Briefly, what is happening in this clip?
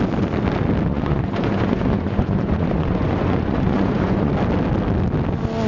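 DJI Phantom 2 quadcopter's electric motors and propellers humming steadily, with heavy wind and prop-wash rush on the onboard camera's microphone.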